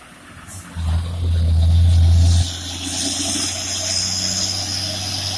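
Heavily loaded Mitsubishi truck's diesel engine labouring as the truck passes close by, too heavy to pick up speed. The deep rumble swells to its loudest for about a second and a half, then drops back to a steady lower drone with a high hiss coming in over it.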